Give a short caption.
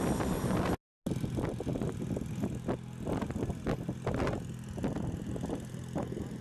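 Gusty wind buffeting the microphone. After a brief dropout, a small ride-on tractor's engine runs steadily as it tows a parked light aircraft, with loose rattling from the tow rig.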